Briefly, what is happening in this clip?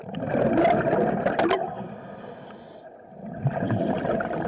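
Scuba breathing through a regulator underwater.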